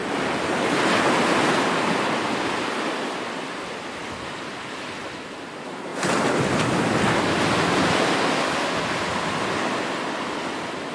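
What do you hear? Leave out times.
Ocean surf: waves breaking on a shore one after another in slow surges, about four in all, two of them crashing in suddenly, with the hiss of wash between.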